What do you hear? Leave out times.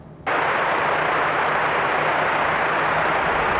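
Air traffic control radio static: a steady rush of hiss with no voice on the channel, switching on and off abruptly.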